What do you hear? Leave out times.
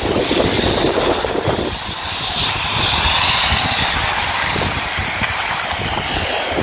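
Skis scraping and hissing over groomed snow during a downhill run, with wind buffeting the microphone as a low rumble that swells and eases.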